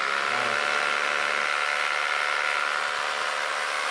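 Bosch GBH 2-26 DRE 800 W rotary hammer drill running with no load, powered through a 2000 W battery inverter. It settles to full speed in the first second, then runs at a steady, even pitch.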